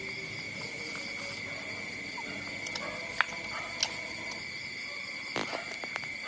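Steady high-pitched drone of insects, with a few brief sharp clicks and squeaks about halfway through and again near the end.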